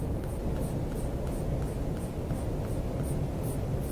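Soft-core Prismacolor Premier colored pencil scratching on paper in short, even shading strokes, about three a second; faint.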